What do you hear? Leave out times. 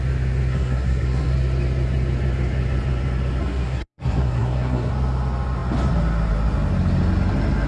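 Heavy diesel engine of construction machinery running steadily, its note dipping and rising now and then.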